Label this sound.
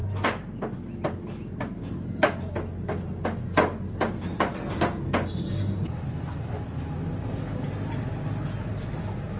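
scooter bodywork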